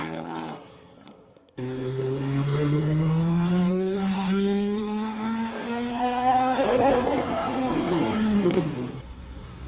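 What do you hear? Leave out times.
Sports-car engines accelerating hard, one clip after another with abrupt cuts, revs rising repeatedly through the gears.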